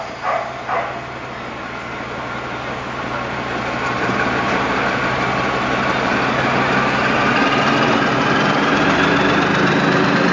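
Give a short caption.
British Railways Class 14 diesel-hydraulic locomotive, with its Paxman Ventura diesel, pulling away with a train.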